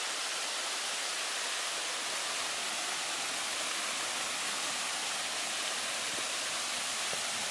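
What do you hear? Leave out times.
Small waterfall pouring over rock into a pool: a steady, unbroken rushing hiss of falling water.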